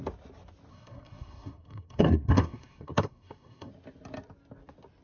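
Knocks and clunks of a heavy car seat, freshly unbolted, being lifted out of the car and handled, with one heavy thump about two seconds in and a sharp knock about a second later.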